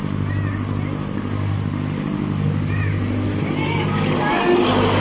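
Motor cruiser's engine running steadily at low speed, a low even hum that grows a little louder near the end.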